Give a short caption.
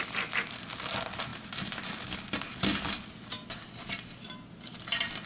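Crusty baked bread of a stuffed sandwich being pulled apart by hand and cut with a knife, the crust crackling and tearing, with a few sharp knocks.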